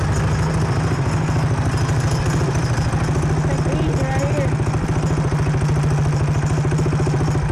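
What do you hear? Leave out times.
Modified Predator 212 single-cylinder four-stroke engine on a mini bike, running loud under way, its pitch rising and falling several times with the throttle.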